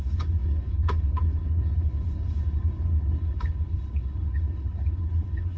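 Steady low rumble of a Tata Nexon's 1.2-litre turbo-petrol three-cylinder engine and tyres on the road, heard inside the moving car's cabin, with a few light clicks.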